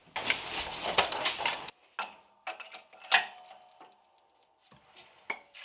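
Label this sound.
hammer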